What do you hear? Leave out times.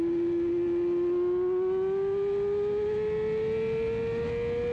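Middleweight supersport racing motorcycle's engine at high revs, heard from on the bike: its pitch sags slightly.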